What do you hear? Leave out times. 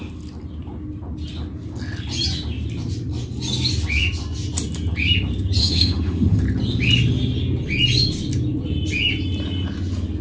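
Eating by hand from a metal plate: fingers scraping rice across the plate, chewing and lip smacks.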